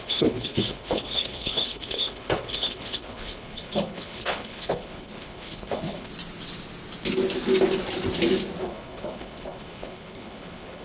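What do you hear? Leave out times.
Kitchen tap running into a stainless steel sink.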